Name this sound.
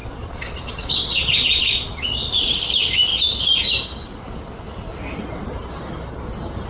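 animal calls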